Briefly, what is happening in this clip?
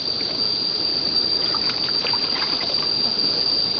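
Water splashing and trickling.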